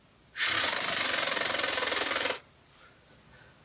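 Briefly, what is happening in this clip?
A plush toy rubbing against the device's microphone.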